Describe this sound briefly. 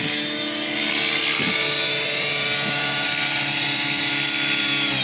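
700-size radio-controlled nitro helicopter flying aerobatics, its engine and rotor whine rising and falling in pitch through the flips and turns.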